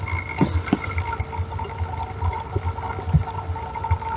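Recording background noise: a faint steady hum with an uneven low rumble and a few soft clicks.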